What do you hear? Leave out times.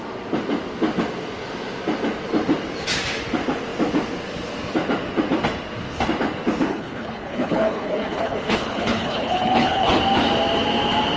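Electric commuter train accelerating past the platform.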